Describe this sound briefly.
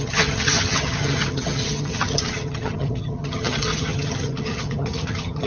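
Cigars and their packaging being handled on a desk: faint rustling and scattered small clicks, over a faint steady hum.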